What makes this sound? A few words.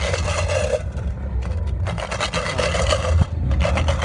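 rubbing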